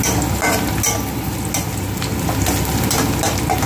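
Sliced onions and green chillies sizzling in hot oil in a metal kadhai, stirred with a metal spatula that scrapes and clicks against the pan a dozen or so times.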